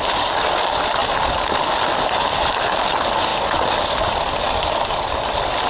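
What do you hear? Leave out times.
Mountain bike tyres rolling over a gravel track: a steady gravelly hiss with scattered small clicks and knocks.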